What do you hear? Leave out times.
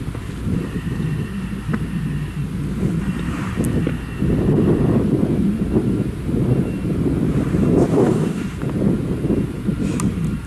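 Grimme Varitron 470 Terra Trac self-propelled potato harvester running under load while unloading over its elevator into a trailer driving alongside.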